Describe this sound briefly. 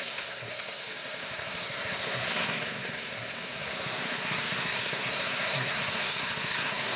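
Small gasoline engine driving a fish-feed pellet machine, running steadily.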